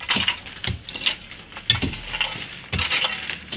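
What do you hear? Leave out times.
Long iron digging bars and a hoe striking, scraping and prying into a packed volcanic sand wall, with irregular knocks and gritty scrapes as sand and small stones break loose.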